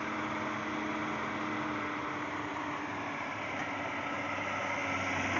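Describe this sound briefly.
Diesel engine of a Hyundai crawler excavator running steadily as the arm and bucket work, with a higher whine that rises and falls several times.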